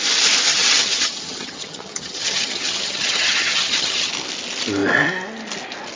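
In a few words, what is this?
rain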